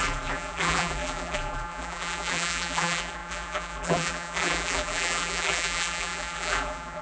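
Plastic wrapping on a cardboard box being pulled and torn open by hand: irregular crinkling rustles and scrapes, a few louder ones among them.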